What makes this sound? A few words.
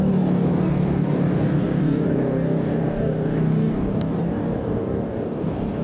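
ATV engine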